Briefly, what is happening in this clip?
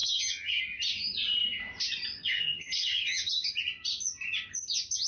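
Oriental magpie-robin singing loudly and without pause: a fast, unbroken run of short, sharp whistles and chirps.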